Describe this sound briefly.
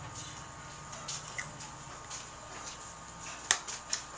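Metal spoon clinking and scraping against a ceramic plate while ripe mango is scooped and cut.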